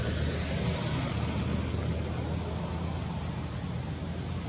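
Steady outdoor background noise: a low rumble with an even hiss over it and no distinct sounds standing out.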